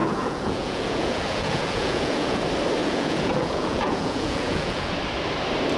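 Rushing white water of a river rapid close by: a steady, loud rush with a deep rumble, wind buffeting the microphone. Two short knocks right at the start.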